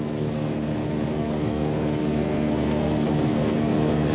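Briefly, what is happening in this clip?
Floatplane's propeller engine running at a steady cruise pitch, heard from inside the cabin.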